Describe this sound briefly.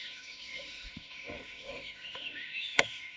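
Songbirds chirping steadily at dawn.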